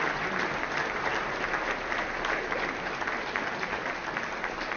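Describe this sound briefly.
Audience applauding: many hands clapping in a dense, steady mass.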